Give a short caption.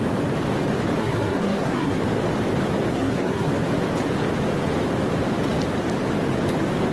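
Fast-flowing rocky fell stream rushing steadily over stones and small rapids, a continuous even roar of white water.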